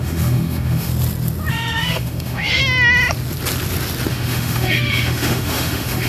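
A tabby-and-white cat meowing four times, the second meow the longest and loudest, over a steady low rumble.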